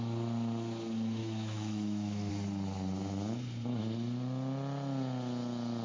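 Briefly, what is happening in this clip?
Small pickup truck's engine held at high revs as it spins donuts on wet pavement, the rear wheels spinning under power.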